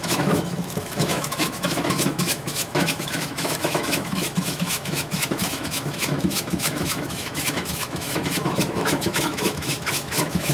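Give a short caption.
Solvent-fed bristle brush scrubbing a RedMax backpack blower's finned cylinder in a parts-washer solvent tank: rapid, irregular rasping strokes.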